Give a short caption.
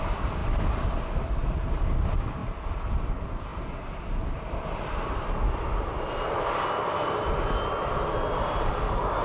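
Boeing 737-800's CFM56-7B jet engines running as the airliner goes by, a steady loud rumble and hiss. A thin engine whine slowly rises in pitch, and later another falls in pitch.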